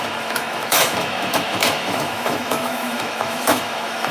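Metal spatula clinking and scraping against a metal kadai while stirring sticky chopped dates in ghee: a few sharp clicks, the loudest about a second in, over a faint steady background.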